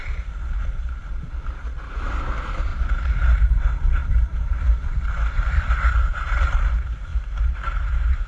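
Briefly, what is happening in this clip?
Wind rumbling on the camera's microphone while skiing downhill, with skis hissing and scraping over packed snow in repeated swells.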